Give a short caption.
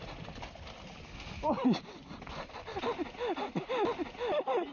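Mountain bike running fast down a rough dirt singletrack: steady tyre and wind noise with many small knocks and rattles from the bike over the bumps.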